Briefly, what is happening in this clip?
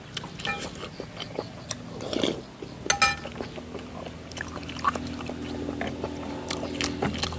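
A person eating noodle soup: chewing and slurping, with a metal spoon and chopsticks clicking against a glass bowl.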